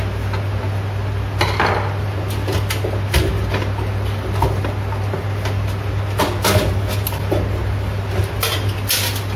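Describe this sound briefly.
Irregular clicks and metallic clinks of hands working inside a steel desktop PC case, pulling cable connectors and freeing the motherboard.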